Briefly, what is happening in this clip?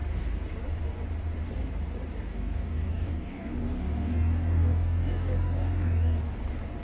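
On board a London double-decker bus in motion.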